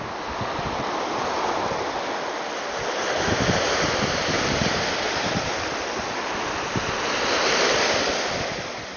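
Sea waves breaking and washing over a rocky shore, rising and falling in swells, with wind buffeting the microphone.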